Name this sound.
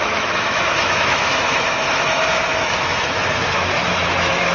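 tractor engine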